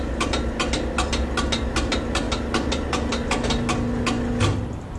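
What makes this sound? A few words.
level-crossing bell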